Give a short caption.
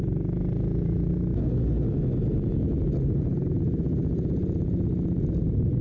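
Motorcycle being ridden, heard from the rider's onboard camera: a loud, steady low rumble of engine and riding noise with no pauses.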